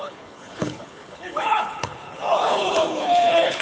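Footballers shouting to each other on the pitch, the calls louder and more continuous in the second half. A single dull thud of a football being struck comes about a second in.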